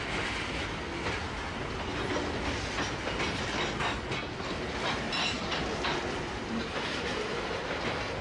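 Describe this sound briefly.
Loaded covered hopper cars of a slow freight train rolling past, steel wheels clicking over the rail joints, with a few brief high-pitched wheel squeals on the curve.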